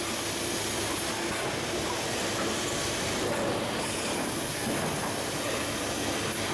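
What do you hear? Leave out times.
Packaging machine running in production, with a thermal transfer overprinter on an XY traverse mounted over it: a steady, dense mechanical clatter over a low hum.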